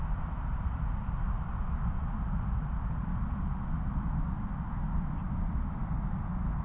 Moorlinse, Berlin Buch - near the pond, ambience
06:19 Moorlinse, Berlin Buch
Deutschland